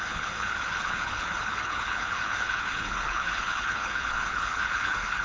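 Steady rushing roar of a violent windstorm, swelling slightly near the end.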